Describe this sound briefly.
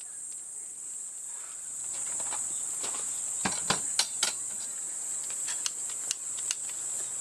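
A steady, high-pitched chorus of insects chirring.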